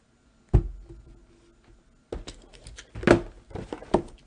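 A cardboard trading-card box being handled: one sharp thud under a second in, then from about two seconds in a run of knocks and rustles from the box and its plastic shrink wrap.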